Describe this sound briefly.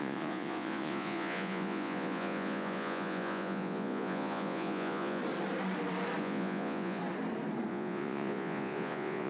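A field of winged sprint cars racing on a dirt oval, their V8 engines loud and continuous, the pitch rising and falling as the cars power through the corners.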